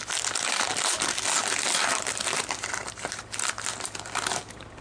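Foil wrapper of a trading-card pack being torn open and crinkled by hand: a dense run of crinkling that stops about four and a half seconds in.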